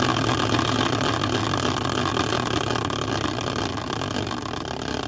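Hand-spun caster wheel, used as a prize wheel with team logos wrapped around its tire, spinning on its axle: a fast clicking whir that slowly fades, then slows into separate ticks near the end as the wheel comes to a stop.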